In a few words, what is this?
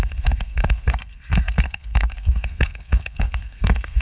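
footsteps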